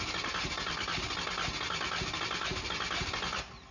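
Starter cranking a Jeep Wrangler's 3.6 Pentastar V6 without it firing, for a compression test, with an even pulsing rhythm from the cylinders' compression strokes. It stops about three and a half seconds in.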